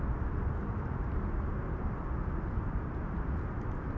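Steady low rumbling noise, strongest at the bass end and fading in the treble, with no distinct events or rhythm.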